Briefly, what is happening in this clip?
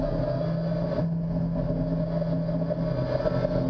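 Modified BMW S54 straight-six in an ex-Super Touring BMW race car, heard from the cockpit, running at low, steady revs while the car crawls along slowly. The car has lost all its gears through a bad electrical connection to the steering-wheel paddle shifters of its sequential gearbox.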